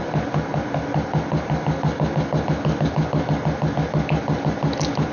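Fingertips flicking rapidly up across an iPhone's glass touchscreen, a quick run of soft taps at about five a second.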